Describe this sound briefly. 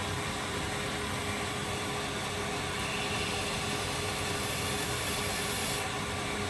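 Belt grinder running steadily on a small-wheel attachment while a Timascus (titanium) clip blank is ground by hand against the belt.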